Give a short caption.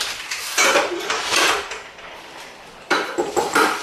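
Kitchenware clattering: a glass bowl knocking against the stainless-steel bowl of a stand mixer, in irregular knocks and clinks.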